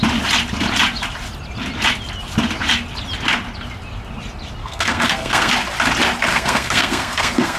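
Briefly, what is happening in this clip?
Dogs splashing and sloshing water in galvanized metal tubs.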